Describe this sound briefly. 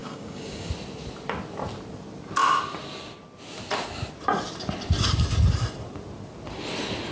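Small metal clicks and clinks of mini jump-lead clips being handled and unclipped.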